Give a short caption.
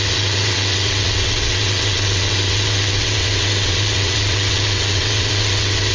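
VW T5 van engine running steadily at idle, being warmed up toward operating temperature.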